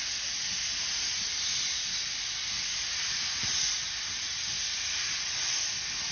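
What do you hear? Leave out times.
Steam locomotives hissing loudly as steam jets from their cylinder drain cocks while the train gets under way.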